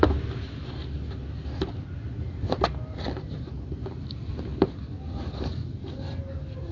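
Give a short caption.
Kittens play-fighting on a blanket: soft scuffling of paws.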